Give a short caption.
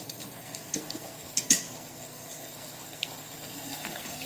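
Garlic cloves frying in hot oil in a small pan for a tempering.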